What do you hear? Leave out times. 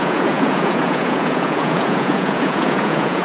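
Cane Creek running over a shallow rocky crossing, a steady rushing of water.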